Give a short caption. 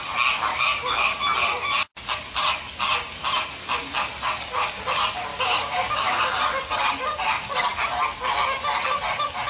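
A flock of American flamingos calling nonstop, many short calls overlapping into a continuous chatter.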